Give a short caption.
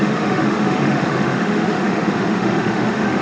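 Arion Lightning light-sport airplane's piston engine and propeller droning steadily in cruise flight, heard from inside the cockpit.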